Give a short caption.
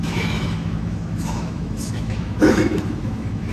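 A weightlifter breathing hard through barbell bench-press reps: a few sharp, forceful breaths.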